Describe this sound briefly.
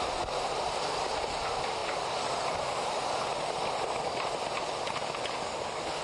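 Hurricane-force wind and wind-driven rain blasting the microphone in a loud, steady rush.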